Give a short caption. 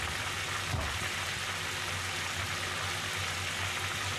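Food deep-frying in a frying pan of hot oil, a steady sizzling and bubbling, with a few short knocks now and then.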